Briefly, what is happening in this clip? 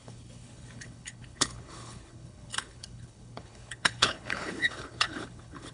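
Scattered light clicks and taps of small toy cars being handled and set down on a paper race-track mat, over a faint steady low hum.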